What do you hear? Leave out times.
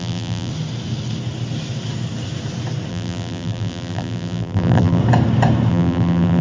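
Tomatoes and onion masala sizzling in hot oil in a nonstick wok while a silicone spatula stirs them.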